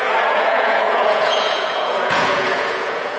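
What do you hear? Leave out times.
Indoor basketball game.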